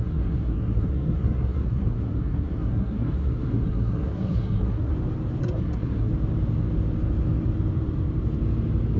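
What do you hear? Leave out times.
A car driving at road speed, heard from inside the cabin: a steady low rumble of road and engine noise that holds even for the whole stretch.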